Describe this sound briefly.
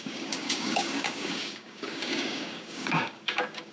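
Hand tools clicking and clinking against the valve train of a Honda EU3000i generator engine as the rocker-arm valve lash is set with a feeler gauge and wrench. Irregular sharp metal clicks come in short clusters.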